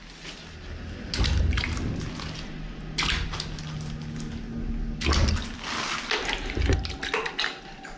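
A hand rinsing a clay-covered cloth in a plastic bucket of water, plunging it in and wringing it out: a string of splashes and drips, the sharpest about a second and a half, three, five, six and seven and a half seconds in.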